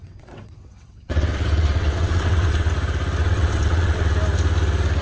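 Side-by-side utility vehicle's engine running steadily with a fast, even low pulse, cutting in suddenly about a second in.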